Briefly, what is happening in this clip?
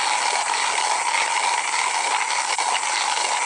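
Hand-cranked coffee grinder grinding beans.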